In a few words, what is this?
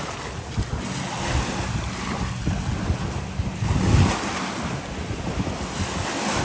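waves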